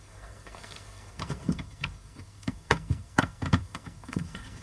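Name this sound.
handling clicks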